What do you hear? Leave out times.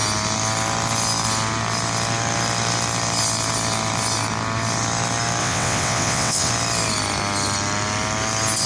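Brush cutter running at full speed with a high buzzing whine.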